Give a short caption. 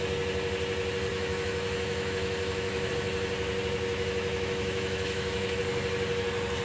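Fuel pump dispensing diesel through a nozzle into a car's filler neck, a steady hum with a constant tone.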